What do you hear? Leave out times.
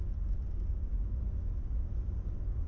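Steady low rumble of a Mercedes-Benz car driving along, heard from inside the cabin: road and engine noise.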